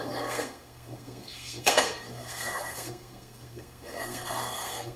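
Small hand plane shaving bamboo strips held in a steel planing form: about four short scraping strokes, one sharper and louder about two seconds in.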